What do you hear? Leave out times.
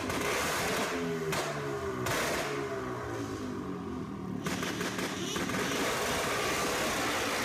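Wall-of-death motorcycle engines running hard inside the wooden drum.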